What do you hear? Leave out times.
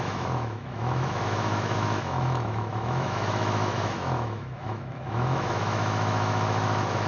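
Microwave oven cooling fan running on its motor, a strong electrical hum with the rush of air from the plastic blade.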